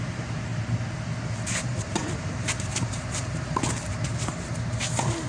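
Tennis rally on a green clay court: sharp pops of racket strikes and ball bounces about every second and a half, with shoe scuffs on the clay, over a steady low background hum.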